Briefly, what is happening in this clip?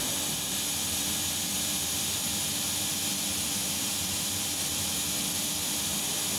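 Hauser S50L jig grinder's high-speed grinding spindle running: a steady hiss with thin, high whining tones over it.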